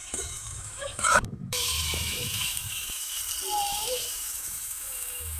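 Small potatoes frying in oil in an iron karahi, sizzling as a ladle stirs and scrapes through them. About a second in it cuts to a steadier hiss from the lidded pan cooking over a wood fire.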